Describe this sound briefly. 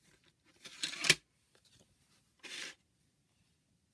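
A plastic CD jewel case and its paper booklet being handled: scattered clicks and taps, with short scrapes and rustles as the booklet is worked out of the case and opened.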